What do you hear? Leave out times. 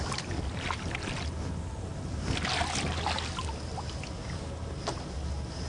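Pond water splashing and lapping around a small wooden boat in irregular bursts as floating leaves are pulled out of the water.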